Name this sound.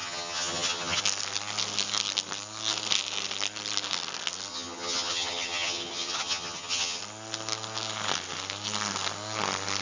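string trimmer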